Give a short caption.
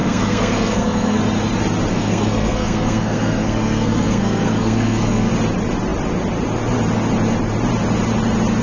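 Engine of a long-distance coach bus running steadily at highway speed, heard from inside the cabin as a low hum under road noise.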